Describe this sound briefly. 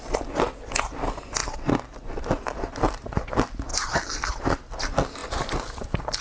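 Close-miked crunching and chewing of refrozen freezer frost ice: dense, irregular crackling crunches that go on without pause as the packed frost breaks between the teeth.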